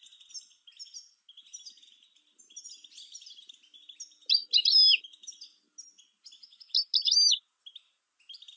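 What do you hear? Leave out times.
European goldfinch singing.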